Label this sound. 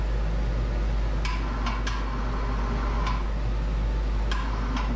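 hoist hardware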